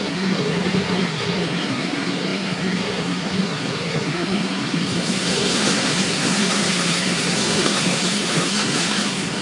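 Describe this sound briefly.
Greenhouse central leaf-disposal vacuum pipe sucking pruned tomato leaves out of a leaf cart: a steady rush of air over a low hum.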